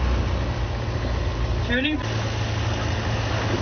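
Engine of an open sightseeing boat running with a steady low hum under a hiss of wind and water. A guide's voice briefly says one word about halfway through.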